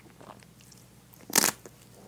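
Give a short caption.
Biting into a nut-studded, chocolate-coated ice cream bar.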